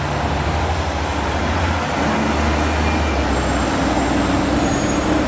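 Steady city traffic noise with a low, steady hum running under it.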